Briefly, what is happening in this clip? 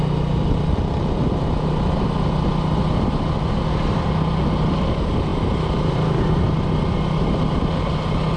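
Small motorbike's engine running at an even, steady speed while riding, with road and wind noise.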